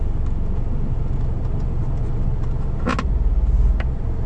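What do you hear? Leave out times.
Steady low rumble of a car driving on a road.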